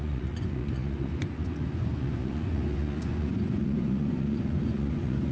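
Steady low rumble of engines from nearby street traffic, with a humming engine tone that swells about halfway through. A few light clicks of a metal spoon and chopsticks against a ceramic bowl come in the first seconds.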